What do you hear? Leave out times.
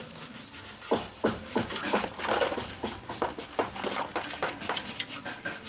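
Arno fan's plastic propeller being scrubbed by hand with a soft cloth in water in a plastic basin.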